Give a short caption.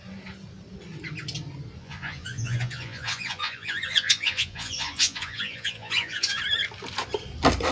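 Budgerigars chattering.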